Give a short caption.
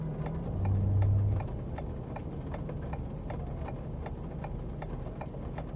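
A vehicle's turn-signal or hazard flasher ticking at a steady, even pace inside the cab.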